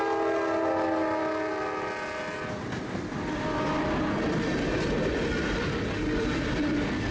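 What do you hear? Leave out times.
Norfolk Southern freight train led by a GE Dash 9-44CW diesel locomotive.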